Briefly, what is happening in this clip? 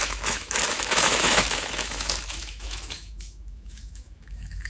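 Clear plastic packaging bag crinkling and rustling as a necklace is unwrapped from it by hand.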